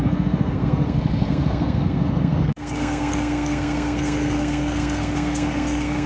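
Motorcycle engines running with a fast, pulsing low rumble as bikes ride up a ferry's steel loading ramp. After a sudden cut about two and a half seconds in, a steady, even-pitched machine hum over a low rumble.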